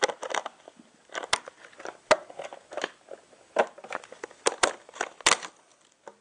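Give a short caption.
Plastic water bottle being crushed and crinkled: a run of irregular sharp crackles and snaps.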